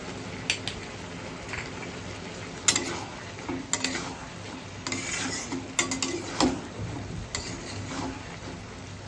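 Steel spatula stirring and scraping cubed bottle gourd around a metal kadai, with irregular scrapes against the pan over a low sizzle of the vegetables cooking.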